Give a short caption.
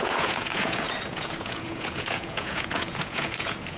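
A pouch of knitting needles being opened and handled: plastic packaging rustling, with scattered light clicks and taps.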